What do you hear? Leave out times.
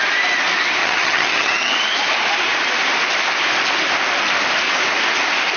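A large audience clapping steadily: sustained applause from a packed hall.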